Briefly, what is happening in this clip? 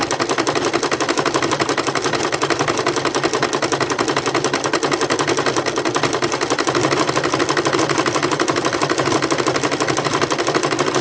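Electric sewing machine running steadily, its needle stitching a three-step zigzag through a fabric-wrapped rope coil.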